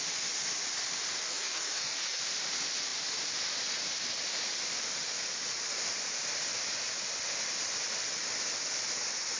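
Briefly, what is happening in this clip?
Waterfall pouring down a rock face, heard from right beside the falling water: a loud, steady rush of water with no let-up.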